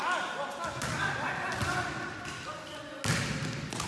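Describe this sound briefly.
A basketball bouncing and dribbling on a gym floor among indistinct shouts and chatter from players, in a reverberant gymnasium.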